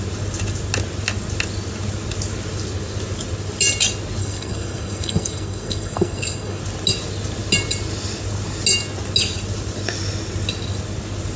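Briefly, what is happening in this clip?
Eating utensils clinking and scraping against dishes: scattered sharp clinks with a brief ring.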